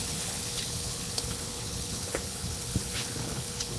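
Steaks and shrimp sizzling on a grill grate over a live fire: a steady hiss with a few sharp pops and crackles.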